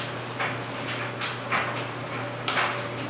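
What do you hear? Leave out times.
Clothes dryer running.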